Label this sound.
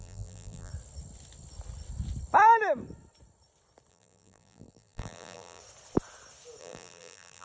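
beagle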